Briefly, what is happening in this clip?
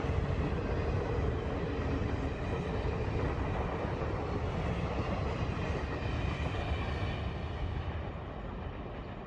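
Long express train's passenger coaches running past at speed, their wheels rattling over the rails in a continuous loud rumble.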